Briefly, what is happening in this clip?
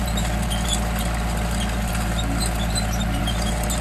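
Hyundai crawler excavator's diesel engine running steadily under load as its hydraulic chain ditching attachment cuts a trench in soil.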